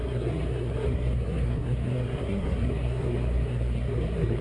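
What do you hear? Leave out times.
Light aircraft's piston engine and propeller droning steadily in the cabin in flight, with small shifts in pitch now and then.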